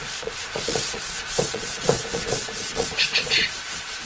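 A cloth wiping dry-erase marker off a whiteboard in quick, repeated scrubbing strokes.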